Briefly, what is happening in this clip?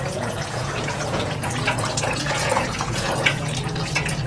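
Used engine oil running and dripping from a Suzuki Cultus oil filter as it is unscrewed, a steady trickle and splatter with small irregular splashes, over a steady low hum.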